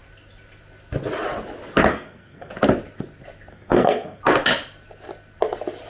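Instant coffee tin and plastic coffee canister handled on a kitchen bench: a run of separate knocks and brief rustles, the loudest knocks about two, four and four and a half seconds in.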